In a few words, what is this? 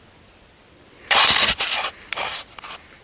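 rustling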